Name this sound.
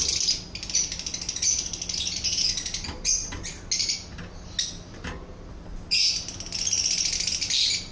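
lovebird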